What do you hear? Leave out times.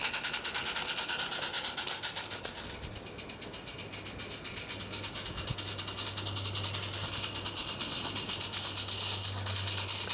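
Live-steam garden-railway locomotive running with a train of wagons: rapid, even exhaust chuffs over a steady high hiss.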